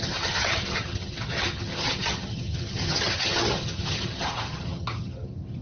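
Plastic wrapping crinkling and rustling as it is pulled open by hand and a hardcover graphic novel is taken out: an uneven run of crackles that thins out about five seconds in.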